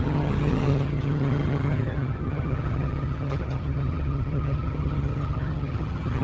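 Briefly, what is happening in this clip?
Bajaj Dominar 400's single-cylinder engine running steadily as the motorcycle is ridden at low speed.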